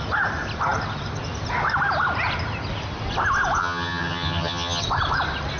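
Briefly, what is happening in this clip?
A dog barking at intervals.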